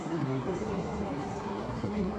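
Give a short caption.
Cabin noise of a Duewag Pt-type tram car in motion: a steady low rolling and running rumble, with a person's voice talking over it.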